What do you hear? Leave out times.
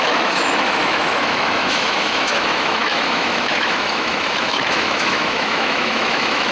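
DaDee Scorpion automated side-loader garbage truck running while its hydraulic arm grips, lifts and sets down a wheeled trash cart, with several sharp clunks of the arm and cart.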